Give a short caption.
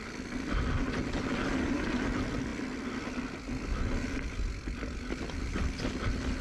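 Giant Trance X 29 mountain bike riding down a dirt trail: a continuous rumble of tyres and wind with a steady hum underneath, broken by frequent sharp knocks and rattles as the bike goes over bumps.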